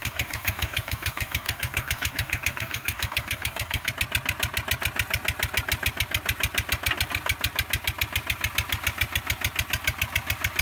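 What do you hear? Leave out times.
A two-wheel walking tractor's single-cylinder engine running steadily under load as it pulls a plow through a muddy rice field, with an even, rapid exhaust beat.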